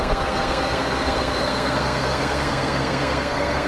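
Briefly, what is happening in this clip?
Allis-Chalmers farm tractor engine running at a steady low speed as it pulls a loaded passenger wagon past.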